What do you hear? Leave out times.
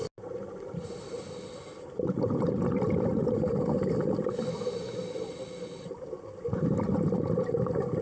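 Scuba diver breathing through a regulator underwater.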